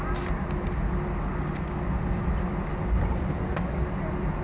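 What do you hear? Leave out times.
Cabin noise inside an Airbus A320 rolling out on the runway after landing: a steady low rumble from the engines and wheels with a constant hum, and a few short sharp knocks or rattles.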